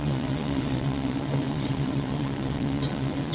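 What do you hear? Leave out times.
Steady low hum of a kitchen appliance fan.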